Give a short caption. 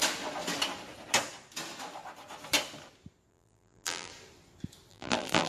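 A hard object scraped across the powder-coated steel panel of a shop shelf, making rasping strokes.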